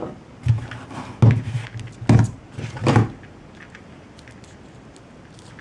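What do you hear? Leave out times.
Handling noise of craft work on a table: faint scattered clicks and rustles of tools and materials.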